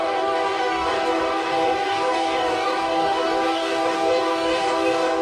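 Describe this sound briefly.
Locomotive's multi-chime air horn blowing the grade-crossing signal, long, long, short, long, as the train approaches.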